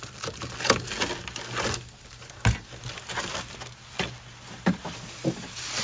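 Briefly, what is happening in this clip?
Crinkling and rustling of a foil-lined insulated delivery bag being opened and rummaged.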